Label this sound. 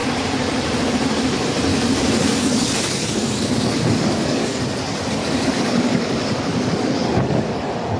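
steam train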